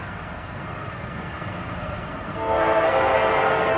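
Horn of an approaching locomotive: a faint chord fades out just after the start, then a loud multi-note horn blast begins about two and a half seconds in and holds steady, over a low rumble.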